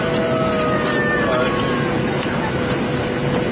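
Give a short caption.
Steady airliner cabin noise.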